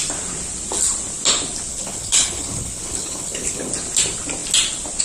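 Children chewing popcorn and French fries close to the microphone: sharp mouth clicks and smacks, about one a second, with a short voiced sound near the end.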